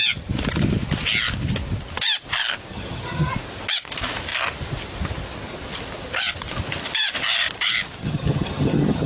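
A parakeet giving repeated harsh, screeching squawks in short bouts while caught and handled: alarm or distress calls from a trapped bird, with some rustling and wing-flapping.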